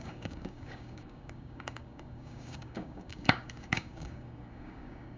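Trading card being handled and slipped into a plastic sleeve and clear plastic card holder: light rustling with scattered small clicks, two sharper clicks about three and a half seconds in.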